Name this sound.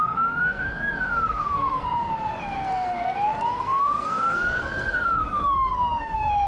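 siren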